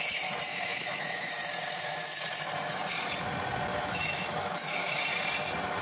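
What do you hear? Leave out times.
Homemade wood lathe running while a hand-held turning tool cuts into the inner rim of a spinning wooden mug blank: a steady motor hum under a continuous scraping, rasping cut.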